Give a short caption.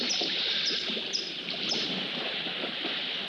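A swimmer doing the crawl in a pool.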